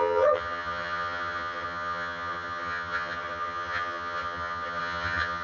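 Steady rush of whitewater around a paddle raft in a river rapid. It opens with a brief high shout lasting about half a second, and a few faint knocks come later.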